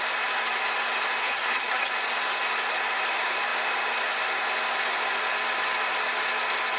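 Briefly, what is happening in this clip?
Grizzly G4003G gear-head lathe running under cut, a steady machine whine of several tones over cutting noise, as a high-speed-steel tool plunges a groove into a leaded brass rod.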